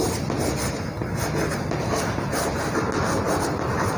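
Chalk scratching on a blackboard as a word is written by hand, with a few sharp taps of the chalk against the board.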